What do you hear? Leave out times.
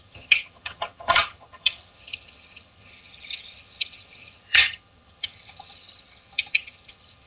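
Soft foam over foam beads pressed and squished by hand.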